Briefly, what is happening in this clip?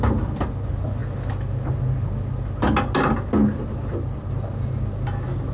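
Kitchen utensils clicking and knocking.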